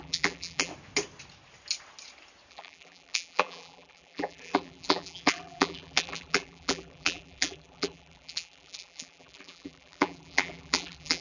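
Walnuts being cracked on a stone block with a wooden stick: quick runs of sharp knocks and shell cracks, about two or three a second, with brief pauses.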